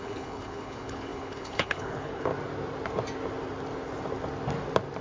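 Steady buzzing hum of an induction cooktop running under a stainless steel pot, with a few sharp clicks as the bowl and chopsticks knock against the pot, the loudest about two seconds in.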